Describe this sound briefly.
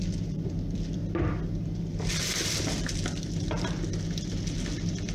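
Flour poured from its bag into a glass measuring mug standing in a plastic bowl: two soft hissing pours.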